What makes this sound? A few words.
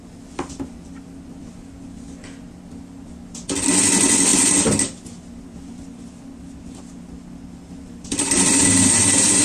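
sewing machine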